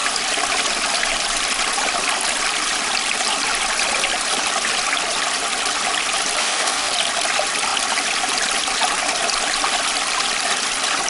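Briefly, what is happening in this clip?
Small rocky stream flowing, its water splashing in little cascades over boulders, steady throughout.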